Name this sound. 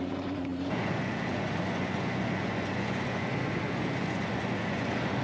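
snowmobile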